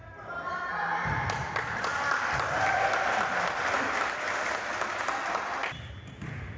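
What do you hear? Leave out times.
Many girls' voices shouting and cheering in a gym.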